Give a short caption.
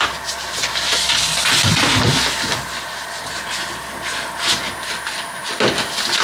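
A coil of blue insulated plastic pipe being handled and dragged, rubbing and scraping against a wooden floor frame, with scattered knocks and clicks. The scraping comes in several louder swells.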